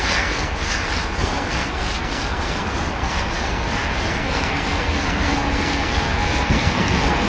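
Electric locomotive hauling a container freight train, heard approaching from a distance: a steady rumbling rush that slowly grows louder, with a faint hum coming in about five seconds in.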